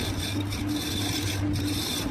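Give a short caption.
Wood lathe running while a hand-held turning tool cuts into a large spinning wood blank: a steady scraping of steel on wood over the low hum of the lathe.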